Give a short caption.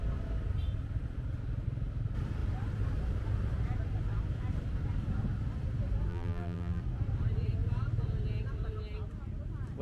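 Busy street-market ambience: a steady low rumble of motorbike traffic with scattered, overlapping voices of vendors and shoppers.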